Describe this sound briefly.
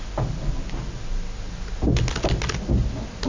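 Typing on a computer keyboard: irregular bursts of keystrokes with pauses between them. A few soft low thuds are mixed in.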